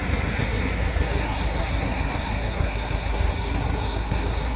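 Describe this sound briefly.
John Deere 544 wheel loader's diesel engine running steadily as the loader pulls away through the snow.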